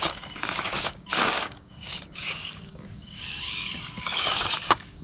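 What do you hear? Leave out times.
Axial SCX24 1/24-scale RC crawler's small electric motor and gear drivetrain whining in spurts as it crawls up a rock.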